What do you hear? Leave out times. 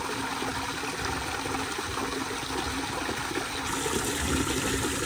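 Water running steadily from a frost-free yard hydrant through a white PVC pipe spout, splashing into a plastic stock tank of water.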